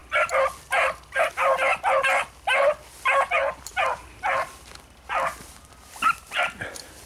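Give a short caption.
A small pack of beagles baying as they run a track, in long runs of short, quickly repeated barks.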